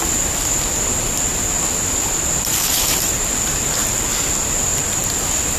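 Rainforest insects droning on one steady high pitch, with a few sharp clicks, the clearest about two and a half seconds in.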